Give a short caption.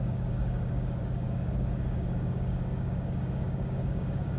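Ford Torino's engine running steadily at cruise, heard inside the cabin with road noise; its pitch holds level, with no shift heard.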